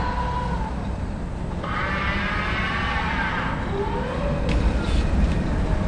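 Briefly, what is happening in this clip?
Electric motor whine of an automated guided vehicle, over a steady low hum.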